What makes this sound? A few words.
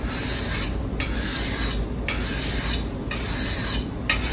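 whetstone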